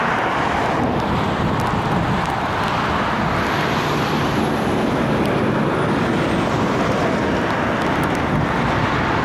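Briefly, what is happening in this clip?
Airbus A330-300's Rolls-Royce Trent 700 jet engines on final approach with gear down.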